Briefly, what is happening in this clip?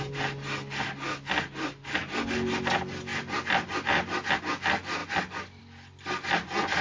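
Wood being sawn by hand.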